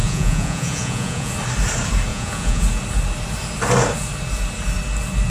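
Steady low background rumble, with one short noisy sound about three and a half seconds in.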